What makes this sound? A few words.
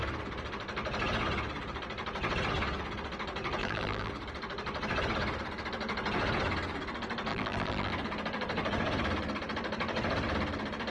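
tractor engine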